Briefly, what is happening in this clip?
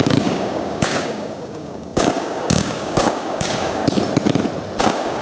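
Fireworks display.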